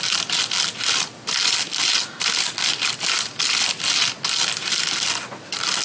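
Stiff bristles of a Big Shot die brush scrubbed back and forth over a thin metal Rose Garden Thinlits die and the cardstock in it, in quick scratchy strokes about two or three a second that stop near the end. The bristles are poking through the die's openings to free the small cut-out paper pieces.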